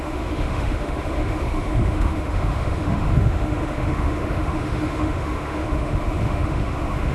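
Wind buffeting the microphone and ride noise from a small vehicle moving along a paved path, a steady low rumble with a faint even hum underneath.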